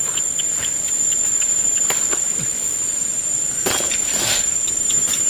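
An insect's steady high-pitched drone, with a few soft rustles and steps on dry ground and grass, most of them about three and a half seconds in.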